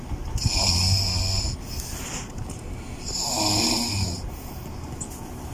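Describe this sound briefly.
Heavy, snore-like breathing.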